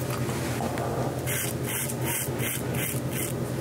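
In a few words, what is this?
safety razor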